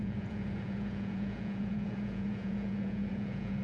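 Ventilation fans running: a steady low hum over an even rush of air.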